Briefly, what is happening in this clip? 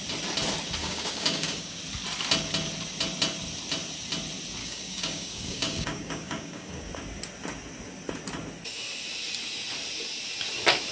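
Hand-knotting a carpet on an upright loom: small irregular clicks and taps as yarn is worked onto the warp strings and cut, over a faint steady hiss.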